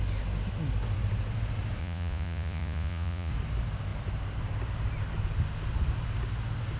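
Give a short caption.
Park fountain's water jets splashing in a steady rushing hiss, over a constant low rumble.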